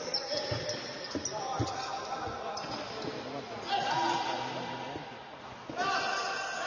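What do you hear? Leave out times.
Futsal ball being kicked and bouncing on a hard indoor court, with players shouting during play, all echoing in a large hall.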